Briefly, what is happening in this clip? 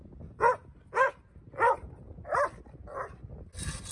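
A dog barking six short times.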